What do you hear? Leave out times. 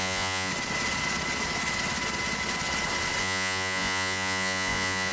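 Steady engine and rotor noise of a helicopter in flight, an even rush with a high, constant whine over it.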